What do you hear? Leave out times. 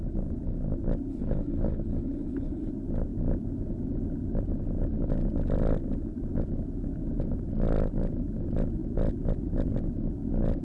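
Steady low wind and road rumble on the microphone of a camera riding on a moving bicycle.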